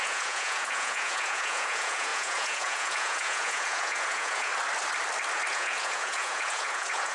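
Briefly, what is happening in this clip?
Large seated audience applauding, steady and dense throughout.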